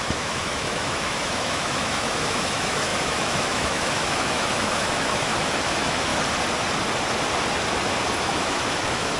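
Rushing mountain stream: a steady, even rush of water, with a sharp click near the end.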